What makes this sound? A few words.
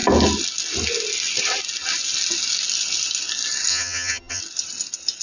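frying food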